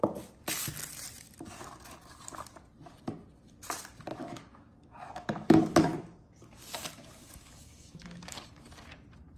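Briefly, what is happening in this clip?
Unpacking noises from a ring light and its box: irregular knocks as parts are set down on a table, with rustling and crinkling of cardboard and plastic wrapping between them.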